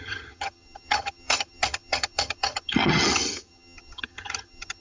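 Quick run of sharp plastic clicks, about five a second, from fingers and nails working at the stiff battery door of a Canon EF-M film SLR that sticks and will not slide open; a short rush of noise about three seconds in, then fainter scattered clicks.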